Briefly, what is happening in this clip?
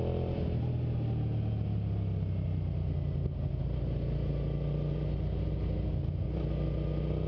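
A Suzuki SV650's V-twin engine pulling the bike along a twisting road.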